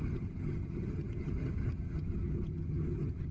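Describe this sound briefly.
Toyota FJ40 Land Cruiser's engine running at low, steady revs as it crawls over rocks and roots.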